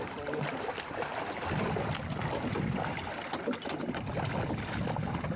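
Hooked blue catfish thrashing at the surface beside the boat: irregular water splashing.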